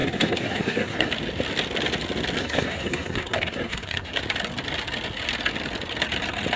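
Hard plastic wheels of a child's low trike rolling over asphalt: a continuous gritty rattle and rumble with many small clicks.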